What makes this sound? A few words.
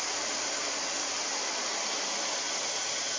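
circular saw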